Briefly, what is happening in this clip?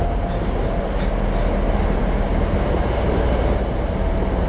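Tokyo Metro 02 series subway car with Toshiba IGBT-VVVF traction control, heard from inside the car as it runs steadily between stations. There is a continuous rumble of wheels and running gear, a steady whine that wavers slightly in pitch, and a few light clicks.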